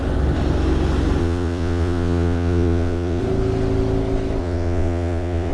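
Yamaha outboard motor driving a bass boat at speed across open water, its engine note rising a little about two and a half seconds in, with wind and spray rushing past.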